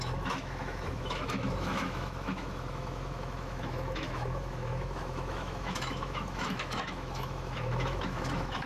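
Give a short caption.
JCB 3DX backhoe loader's diesel engine running steadily at a low, even pitch.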